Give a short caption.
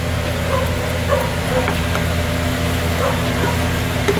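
Steady low machine hum, with a few short knocks of a wooden spoon against an aluminium pot as mashed potato is stirred.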